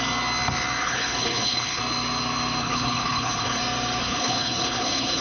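Table saw ripping a cedar board lengthwise: a steady motor whine under the noise of the blade cutting the wood. The blade is one the owner says needs changing.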